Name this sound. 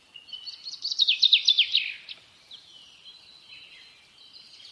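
bird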